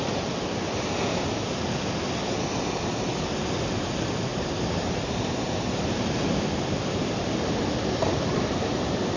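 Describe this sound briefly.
Heavy ocean surf breaking on rocks: a steady wash of waves with wind on the microphone.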